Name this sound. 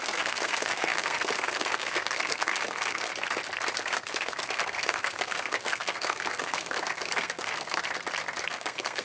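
applause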